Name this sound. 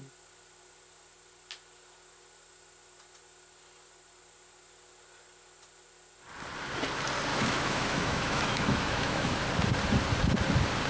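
ambient noise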